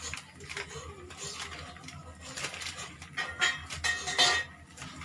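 Crackling and clinking from a metal pan of hot oil with mustard seeds in it, in several short bursts, the loudest about four seconds in: the seeds are starting to splutter.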